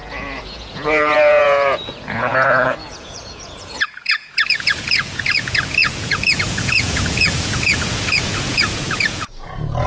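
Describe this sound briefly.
A string of different animal calls, one kind after another with abrupt switches.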